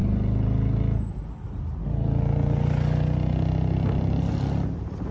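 Mercedes-Benz SL55 AMG's supercharged V8 exhaust, loud under hard acceleration, heard from the open-top cabin. Its note drops briefly about one and a half seconds in, pulls loud again, then eases off near the end. The exhaust has its second catalytic converters and resonators removed, with the original AMG mufflers reinstalled.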